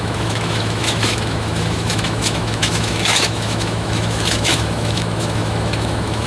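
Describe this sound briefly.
White foam packing sheets and plastic wrapping crackling and rustling as they are pulled off a new e-bike, with scattered sharp crinkles.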